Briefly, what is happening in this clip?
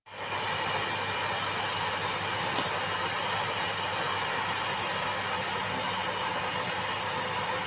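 Electric mixer running steadily.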